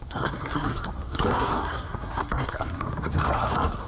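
Hooked barracuda thrashing at the surface beside a kayak, with several irregular splashes over a steady low wind rumble.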